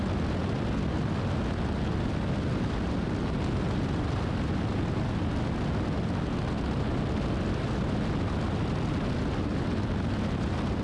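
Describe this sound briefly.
Steady in-flight noise of an Aeroprakt A22 light aircraft, heard from a camera mounted outside under the wing: wind rushing over the microphone mixed with the drone of the engine and propeller, with no change in level.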